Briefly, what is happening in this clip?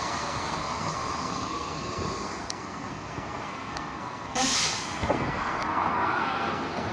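City transit bus engine running as the bus pulls away and drives off.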